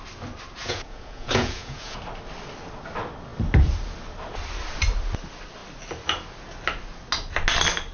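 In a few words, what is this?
drill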